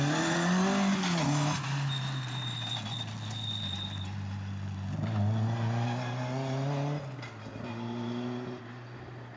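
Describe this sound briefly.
Ford Escort Mk2 rally car's engine revving hard on a gravel stage. The engine climbs in pitch, drops off the throttle and picks up again several times.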